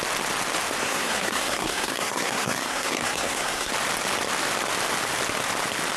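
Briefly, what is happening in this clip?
Rain pattering on the nylon fabric of an MSR tent, heard from inside the tent: a dense, steady patter of drops.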